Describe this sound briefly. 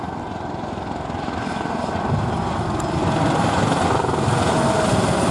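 Airbus EC120B helicopter, its single Turbomeca Arrius turboshaft and rotors, flying a low display pass.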